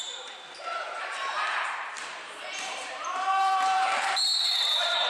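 Indoor basketball game sounds in a gym hall: voices calling out, shoes squeaking and the ball bouncing on the hardwood. Near the end a steady high whistle sounds as play stops.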